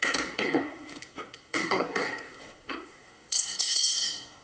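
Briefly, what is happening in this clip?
Old mechanical wagon jack being worked by hand, giving a series of sharp metallic clanks and clinks with a short ring.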